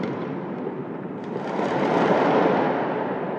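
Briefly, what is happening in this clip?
Fireworks crackling and popping across the city in dense waves that swell and fade, with a few sharper bangs standing out.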